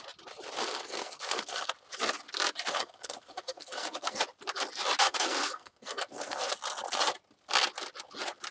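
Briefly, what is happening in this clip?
Inflated latex twisting balloons squeaking and rubbing against each other in irregular bursts as a balloon is forced in between two bubbles of a balloon figure, with short wavering squeaks now and then.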